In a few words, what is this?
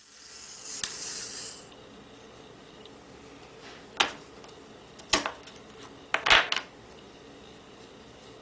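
DC motor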